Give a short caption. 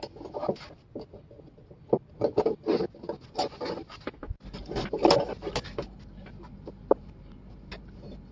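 Handling noise from reassembling a pair of vintage Shear Magic three-blade grass shears: metal blades, bolts and washers clink and tap, and plastic handles click and scrape as the parts are fitted together by hand. The sounds are irregular and spaced out.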